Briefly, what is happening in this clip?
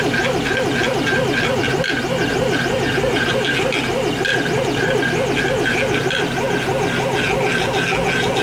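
3D printer bed being driven rapidly back and forth by its stepper motor at the marble track's resonant frequency.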